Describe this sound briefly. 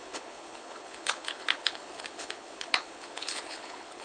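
A sheet of TANT origami paper crinkling and clicking faintly as fingers fold and crease it: scattered short, sharp crackles.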